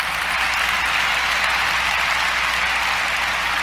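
A large audience applauding steadily, heard as an even wash of clapping.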